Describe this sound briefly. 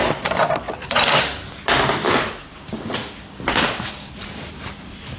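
Irregular knocks, clicks and rustles of a barber handling his tools and shaving gear, over a faint steady hum.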